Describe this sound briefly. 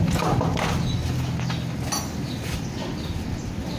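Scattered clicks and knocks of an aluminium motorcycle clutch cover being handled and pressed onto the engine case.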